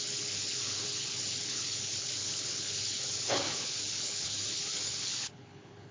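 Steady background hiss that cuts off abruptly about five and a half seconds in, leaving a faint room tone. There is a short soft swish about three and a half seconds in.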